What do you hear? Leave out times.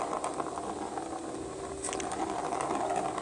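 Plastic cat track toy being played with.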